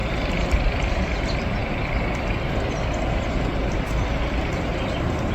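Outdoor ambience in a spring snowstorm: a steady low rumble and hiss, with a few faint ticks scattered through it.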